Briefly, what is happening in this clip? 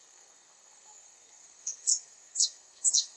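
Saffron finch singing.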